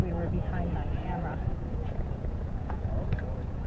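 Indistinct voices of people talking at a distance, over a steady low rumble, with a few faint clicks near the end.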